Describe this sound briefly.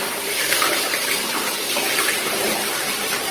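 Water running steadily from a tap.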